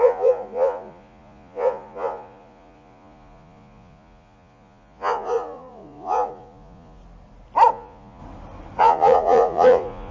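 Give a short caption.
Dogs barking at passers-by from behind a fence, territorial barking at people walking down the street. A few single barks come first.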